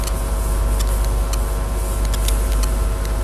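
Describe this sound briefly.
Steady low electrical hum with a faint steady whine, plus scattered light clicks from small tools and hands handling soft gumpaste.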